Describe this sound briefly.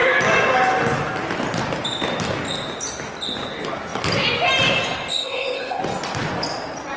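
Basketball game sounds in a large echoing gymnasium: indistinct voices of players and spectators calling out throughout, with the ball bouncing on the hardwood court and many short sharp knocks.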